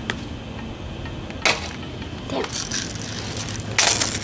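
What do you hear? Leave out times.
Hockey stick striking shin guards and a baseball helmet.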